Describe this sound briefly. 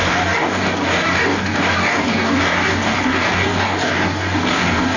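Diesel engines of a tracked auger drilling rig and a telehandler running steadily, a constant low hum, with a dense rattle and clatter of machinery as earth is shed from the raised auger into the telehandler's bucket.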